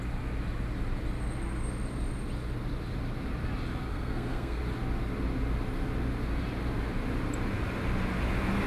Sec., Zhuangbin Rd., Zhuangwei Township - At the roadside
At the roadside, In front of the convenience store, Traffic Sound
Sony PCM D50+ Soundman OKM II